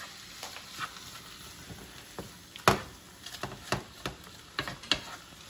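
Cauliflower rice frying in oil in a pan, with a faint sizzle under scattered clicks and knocks of a utensil stirring it; the loudest knock comes about two and a half seconds in.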